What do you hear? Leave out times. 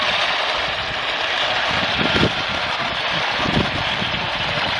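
Static from an AM radio tuned to a distant station.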